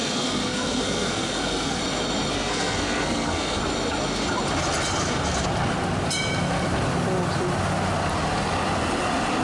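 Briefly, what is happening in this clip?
Melbourne electric trams running past close on street track: steady high whining tones over the rolling noise of wheels on rail.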